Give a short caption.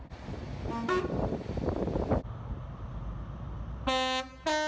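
Train horns sounding as several different trains pass, about eight short blasts in all, some two-tone.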